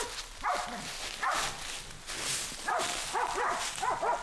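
Hog-hunting bay dogs barking at a wild hog they hold at bay: two single barks in the first second and a half, then a quick string of barks from about three seconds in. Dry leaves and brush crunch underfoot between them.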